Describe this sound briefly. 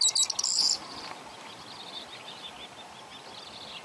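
Birds chirping and calling in open wetland.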